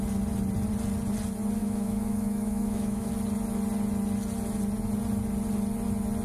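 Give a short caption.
Hubsan H109S quadcopter's motors and propellers running in flight, heard close up from the drone's own camera: a loud, steady buzzing hum with a whine of overtones.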